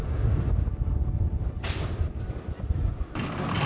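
Zierer steel roller coaster train rumbling along its track as it passes close by, with a short sharp rush of noise about two seconds in. Near the end the low rumble gives way to brighter track noise.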